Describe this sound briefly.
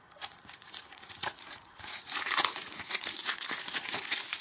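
Plastic shrink wrap being torn and crinkled off a Blu-ray case.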